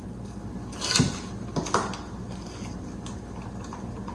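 Plastic epoxy jug and measuring container being handled: a brief scrape about a second in, then two light knocks, over a faint steady low hum.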